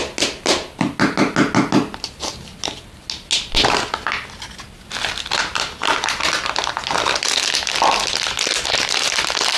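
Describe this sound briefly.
Candy wrappers being crinkled and torn open by hand.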